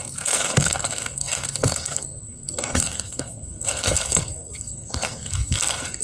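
Long steel blade chopping into hard, dry soil and roots around a plant being dug up: four sharp strikes about a second apart, with smaller knocks between them. Near the end they give way to softer scraping of soil being pulled away by hand.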